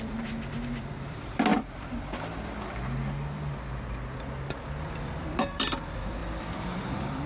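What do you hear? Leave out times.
Hand rubbing and buffing polish into a black leather shoe over steady background street noise.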